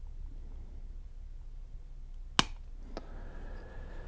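Flush cutters snapping through a corner mounting tab of a small drone flight-controller circuit board: one sharp snap about two and a half seconds in, then a fainter click.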